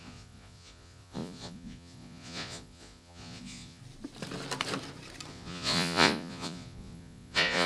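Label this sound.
wood stove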